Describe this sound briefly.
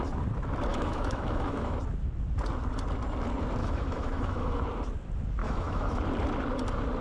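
Mountain bike rolling down a dusty dirt trail: a steady, noisy rumble of tyres on loose dirt and wind buffeting the chest-mounted microphone.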